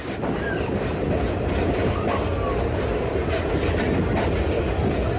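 Narrow-gauge train rolling along the track with a steady low rumble, wheels clicking over the rail joints and a few faint short squeals.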